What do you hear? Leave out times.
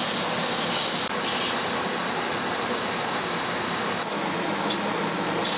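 Motor of a shoemaker's abrasive-wheel finishing machine running with a steady hum.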